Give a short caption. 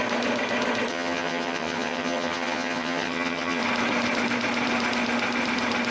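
Metal lathe running under power while a boring bar cuts the bore of a sleeve: a steady mechanical whir with a low hum and a high gear-like whine.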